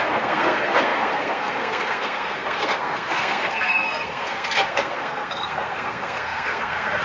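Tank cars and covered hoppers of a freight train rolling slowly past at walking speed: a steady rolling rumble and rattle with scattered wheel clicks and a few brief, faint high wheel squeals.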